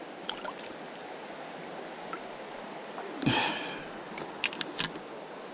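Steady rush of creek water, with a small hooked panfish being pulled from the water and handled: a brief louder sound a little past halfway and a few sharp clicks near the end.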